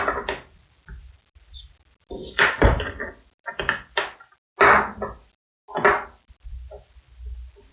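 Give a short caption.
Nylon paracord strands rubbing and sliding through a diamond knot as they are pulled tight by hand.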